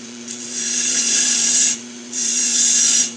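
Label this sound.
wood lathe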